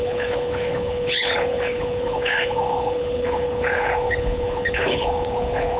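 Several birds calling in the bush: a busy wavering chatter with short, sharper calls over it, the loudest about one and a half seconds in. A steady faint tone runs underneath.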